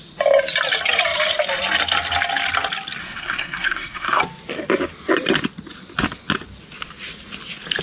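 Water poured from a plastic bottle into a camping cooking pot, its pitch slowly rising as the pot fills, for about three seconds. A few sharp knocks and clicks of handling the bottle and pot follow.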